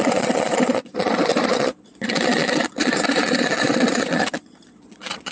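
Steel hand file scraping over the wooden bowl of a hand-carved ladle, with quick back-and-forth strokes in four runs of about a second each, broken by short pauses, stopping about four and a half seconds in.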